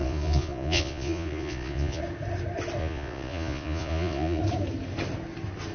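A dove cooing in short phrases of about four notes, repeated every couple of seconds, over a steady low hum.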